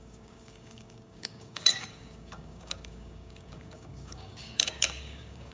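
An adjustable wrench is clinking on the steel five-sided key of a Tramac hydraulic hammer's accumulator as the key is turned closed, sealing the nitrogen charge in. It makes a few sharp metal clicks, the loudest about two seconds in and two close together near the end.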